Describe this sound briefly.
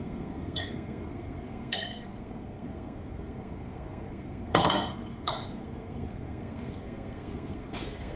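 Wok and cooking utensils being handled on the stove, a handful of separate knocks and clinks over a steady low hum.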